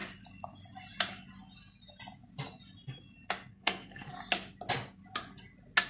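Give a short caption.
A metal ladle clinks and knocks against the sides of an aluminium pressure cooker while stirring thick stew.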